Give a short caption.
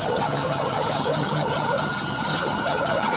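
Axial SCX10 RC crawler's electric motor and gears whining as the truck climbs over a mud mound.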